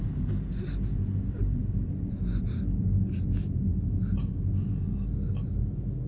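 A steady low rumble from a film soundtrack, with faint short gasping breaths of a crying boy over it.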